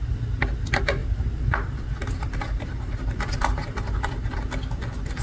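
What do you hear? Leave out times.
Small sharp metal clicks and ticks as a precision screwdriver with a T7 Torx bit unscrews tiny screws from a hard drive's metal case, with low handling rumble underneath.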